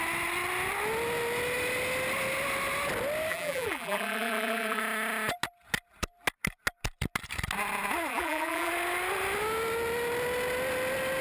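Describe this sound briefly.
Kyosho Inferno RC buggy's small engine, heard from a camera mounted on the car, revving up under throttle.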